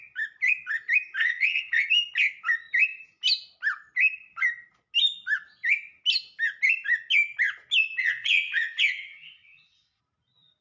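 Cucak ijo (green leafbird) singing a fast run of loud whistled notes that alternate high and low, two to three a second. It stops about nine and a half seconds in, followed by a couple of faint notes.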